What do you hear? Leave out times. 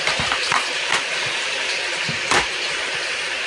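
Steady hiss of rain falling in the background.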